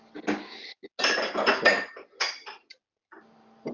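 Dishes and cutlery clinking and clattering in a quick run of knocks, loudest in the first two seconds, over a low steady hum, heard through an open microphone on a video call.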